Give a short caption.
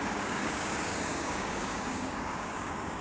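Steady road traffic on the boulevard alongside: vehicles passing.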